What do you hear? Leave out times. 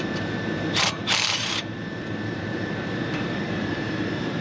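Steady drone of running rooftop air-conditioning equipment with a thin steady whine. Over it come a few short bursts from a cordless driver with a 5/16 bit backing out the condenser fan motor's bracket screws.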